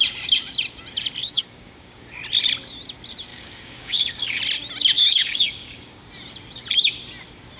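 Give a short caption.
Wild birds chirping and singing.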